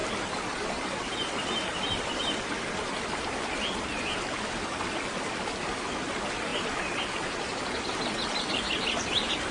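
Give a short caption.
Steady rushing noise, like running water, with birds chirping now and then and giving a few short rapid trills.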